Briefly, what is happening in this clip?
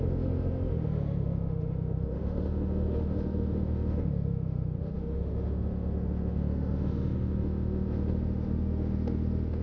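SYM Jet 4 scooter's engine running while riding, its pitch rising and falling several times as the throttle is opened and eased, over a steady rush of wind noise.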